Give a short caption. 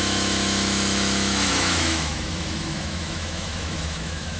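2009 GM 6.0L gasoline V8 engine running: it idles steadily.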